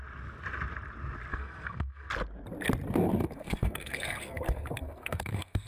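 Whitewater rushing around a kayak, with wind rumbling on the microphone, then a run of sharp knocks and splashes over about three seconds as the kayak goes over on the rapids. The sound drops suddenly to a faint hiss near the end.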